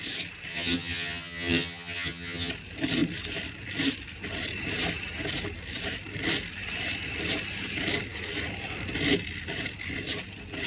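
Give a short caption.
Pen tip scratching across paper while a plastic Spirograph gear is rolled round inside its toothed ring: faint, uneven rubbing and scratching strokes in quick succession.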